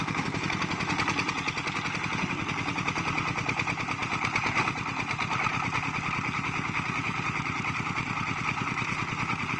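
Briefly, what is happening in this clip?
Single-cylinder diesel engine of a homemade công nông tractor-cart, chugging steadily with rapid, even exhaust beats as it pulls a trailer load of logs up a steep slope.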